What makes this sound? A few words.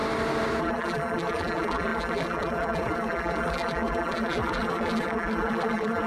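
CNC mill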